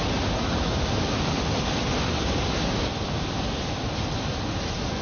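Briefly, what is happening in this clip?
Steady rushing outdoor noise.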